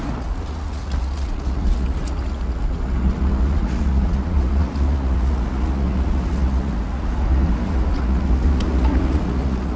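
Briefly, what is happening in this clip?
Steady low rumble of street traffic, with engine hums that rise and fall a few times.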